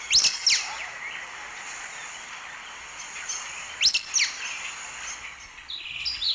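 Sulphur-bellied flycatcher calling: a sharp, squeaky high note given three times, about three and a half seconds apart, over a faint steady hiss, with fainter chattering notes shortly before the last call.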